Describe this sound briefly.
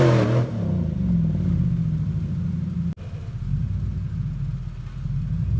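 Rock-crawling Jeep's engine revving under load as it climbs a steep rock ledge: several revs that rise and fall, a quieter stretch early on.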